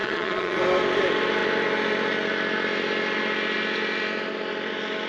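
Engine of a passing high-speed motorboat running steadily, slowly fading as it moves away.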